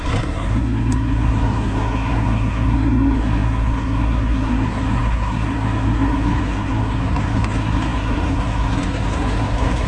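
John Deere 675B skid steer's diesel engine revving up about half a second in, then running steadily at high throttle, with a faint steady whine over it.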